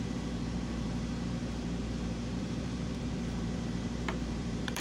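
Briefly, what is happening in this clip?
Steady low mechanical hum in a small workroom.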